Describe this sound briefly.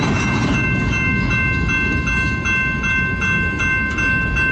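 Loaded freight cars of a rock train rolling past at a grade crossing: a steady rumble and clatter of wheels on rail.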